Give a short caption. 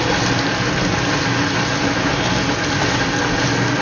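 Onions, garlic, mushrooms and bacon frying in butter in a pan, with a steady, even sizzle.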